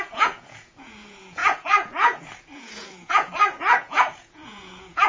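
A pug barking in quick runs of two to four barks, with short pauses between the runs.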